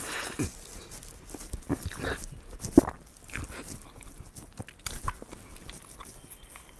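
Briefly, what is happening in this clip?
Close-up mouth sounds of a man eating sauced chicken with his fingers: chewing, lip smacks and finger-licking. Scattered short wet clicks.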